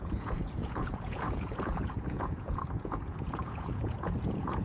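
Water slapping and splashing against the nose of a fast-moving paddle board in short, irregular slaps, over a steady rumble of wind buffeting the microphone.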